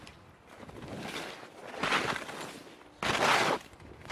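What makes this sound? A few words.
skis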